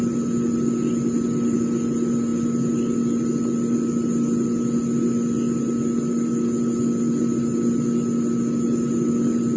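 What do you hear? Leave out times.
A faint, steady hum made of a few fixed tones, with a steady high hiss above it and no change throughout.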